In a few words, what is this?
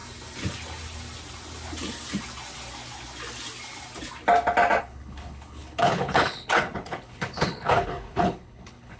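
water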